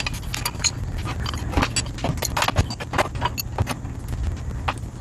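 Metal SU H1 carburetor parts (body, piston, dashpot cover) clinking and clattering as they are set into a wire-mesh cleaner basket and onto the tray: scattered light knocks, the loudest a quick cluster about two and a half seconds in.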